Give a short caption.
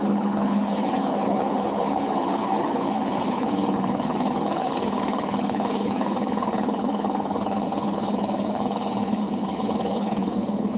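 Helicopter's turbine engine and rotor running as a loud, steady drone with a constant low hum, with no clear break or impact.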